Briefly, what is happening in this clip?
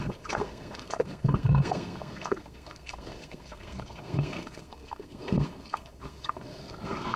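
A person's pig-like noises, imitating a dying pig, among irregular thumps of a body on foam tatami mats.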